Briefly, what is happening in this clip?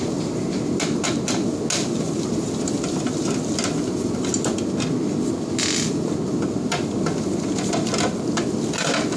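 Scattered sharp metallic clicks and knocks as screws and the sheet-metal collimator housing of an X-ray machine are handled and the cover is worked loose, over a steady low hum.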